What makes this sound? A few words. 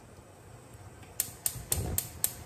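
gas stove igniter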